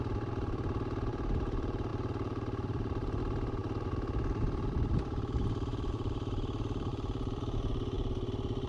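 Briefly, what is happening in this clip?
Dirt bike engines idling, the nearest a KTM 500 EXC's single-cylinder four-stroke.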